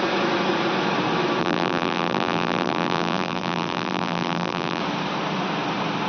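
A 15-ton vertical insert plastic moulding machine running with a loud, steady mechanical noise, easing slightly about halfway through.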